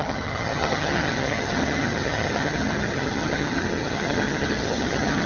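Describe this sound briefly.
SBB EuroCity electric train passing at speed, a rush of wheel and rail noise.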